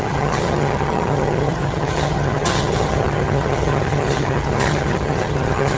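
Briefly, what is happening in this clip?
JR Kyushu 811 series electric train with external-fan traction motors running at speed, heard from inside the car.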